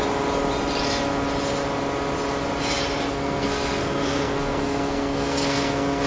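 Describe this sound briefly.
A 3000-ton hot forming press running with a steady hum of several tones that shifts pitch a few times. Scattered scrapes and knocks of steel bars against the hot dished tank head sound over it.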